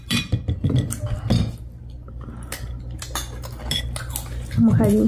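Metal fork and cutlery clinking on ceramic plates in scattered taps, the sharpest about a second in, with a short stretch of a voice near the end.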